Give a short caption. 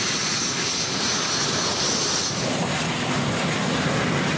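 A MiG-29A fighter's twin Klimov RD-33 turbofans running loud and continuous as the jet manoeuvres overhead.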